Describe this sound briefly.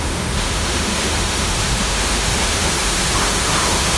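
Waterfall rushing, swelling louder as the monorail passes close beside it and fading away afterwards, over the steady low rumble of the moving monorail car.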